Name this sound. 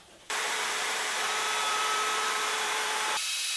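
router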